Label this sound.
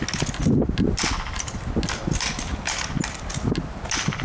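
handheld object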